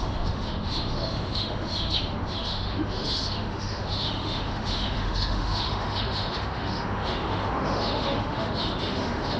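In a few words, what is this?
sparrow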